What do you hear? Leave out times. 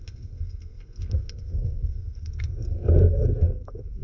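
Underwater sound picked up by a submerged camera: a steady low rumble with irregular clicks and knocks scattered through it, and a faint steady high hiss.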